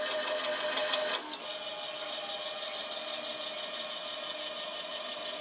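Stepper motors of a CNC router driving the gantry while the machine homes its axes: a steady multi-tone whine that drops in level and shifts pitch about one and a half seconds in, as a different axis moves.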